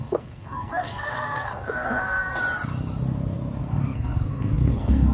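A rooster crowing once, faint, for about two seconds, against quiet outdoor ambience.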